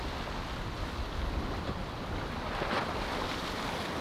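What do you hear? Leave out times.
Wind buffeting the microphone over the steady wash of choppy sea and breaking waves in the inlet.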